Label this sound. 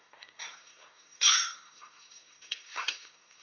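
squeaky toy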